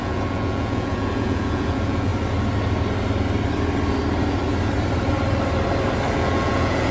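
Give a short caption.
Caterpillar D8K bulldozer's turbocharged six-cylinder diesel engine idling steadily, a deep even sound with no change in speed.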